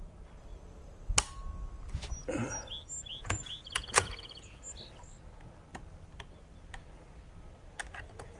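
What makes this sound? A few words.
rifle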